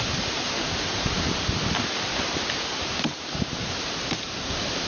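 Axe chopping wood: a few light knocks, then two sharp strikes about a second apart in the second half, over a steady background hiss.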